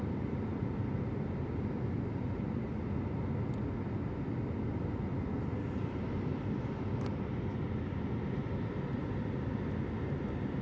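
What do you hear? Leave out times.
Jet airliner cabin noise heard from a window seat over the wing while climbing out: the steady low rumble of the turbofan engines and rushing air, with a few faint steady tones above it.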